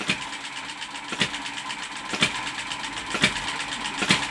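Model ball-top hit-and-miss engine running, with a sharp knock about once a second over the light, steady whir of the belt-driven reduction pulleys and the Ferris wheel it is driving. It is running unlaboured.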